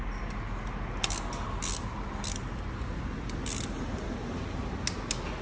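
Hand ratchet wrench clicking in short, irregular bursts as its handle is swung back and forth, turning bolts on an engine's cylinder head.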